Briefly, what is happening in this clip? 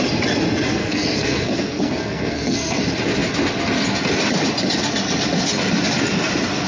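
Coaches of a fast express passenger train passing close by, steel wheels running over the rails in a loud, continuous rolling clatter.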